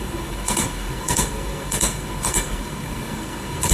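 Five faint clicks of a computer mouse, each a quick double tick, about one every half second with the last near the end, over near silence.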